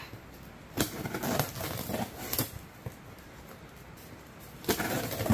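Handling of a cardboard box bound in packing tape and plastic wrap: scattered crinkles, rustles and light knocks, with a denser run of crinkling near the end.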